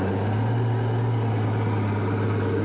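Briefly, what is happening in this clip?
Pagani Huayra's twin-turbo V12 running at low revs as the car pulls away slowly.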